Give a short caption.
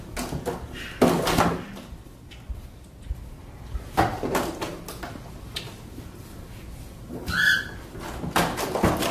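Foil (Mylar) balloon crinkling and rustling in irregular bursts as a baby grabs and shakes it.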